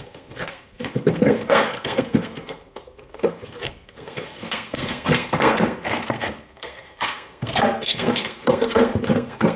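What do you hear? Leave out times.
Wood chisel paring and scraping the rough floor of a half-lap joint in a pressure-treated board, in bursts of short scrapes and clicks.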